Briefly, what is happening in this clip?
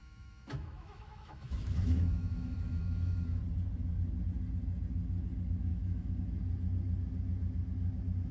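A 1978 Ford Ranchero GT's 400 cubic-inch V8, heard from inside the cab, is started. A brief steady tone sounds first.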